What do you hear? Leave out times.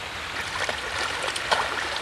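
Shallow river running over stones, a steady rushing hiss.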